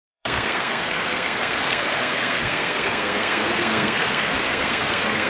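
Steady rushing hiss of heavy monsoon rain and a swollen, flooded river, starting suddenly about half a second in after silence.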